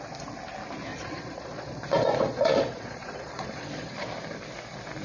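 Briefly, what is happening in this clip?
Sel roti deep-frying in a wok of hot oil, a steady sizzle, with occasional knocks of the wooden turning stick against the metal pan and bowl.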